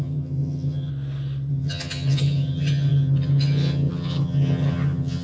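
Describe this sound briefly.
Small metal clicks and clinks, like hand tools being picked up and handled, over a steady low mechanical hum.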